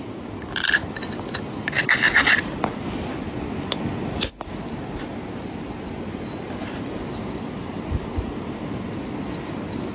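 A few light clicks and taps of a large flint biface, which the knapper takes for Belize flint, being handled against the leather pad and antler tool. They come in short clusters, one about half a second in and a quick run a second later, with only faint background between.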